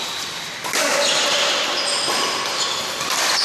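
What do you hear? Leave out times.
Badminton rally: rackets striking the shuttlecock several times, sharp hits that echo in the hall, with short high squeaks of shoes on the court between them.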